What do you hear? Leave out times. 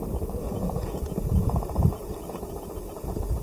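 Stream current heard underwater: a muffled, continuous rushing and gurgling.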